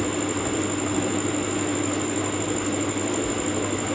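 Steady low hum with a faint even hiss: background room noise, with no distinct events.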